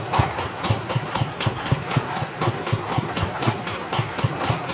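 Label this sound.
engine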